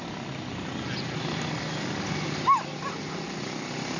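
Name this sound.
vehicle engine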